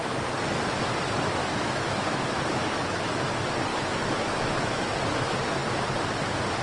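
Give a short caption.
Waterfall cascading over rocks: a steady, even rush of water.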